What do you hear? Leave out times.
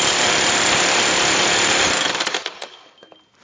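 Hammer drill in hammer mode driving a core bit into a concrete step, running steadily.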